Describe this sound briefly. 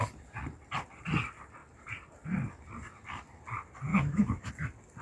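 A red kelpie and a border collie play-fighting.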